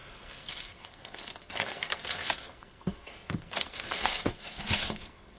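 Crinkling and tearing in several short bursts as masking tape and its plastic wrapping are handled.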